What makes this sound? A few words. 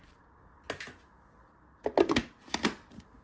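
food processor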